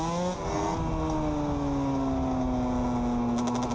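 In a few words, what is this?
dirt bike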